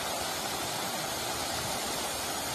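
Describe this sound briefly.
Large park fountain running.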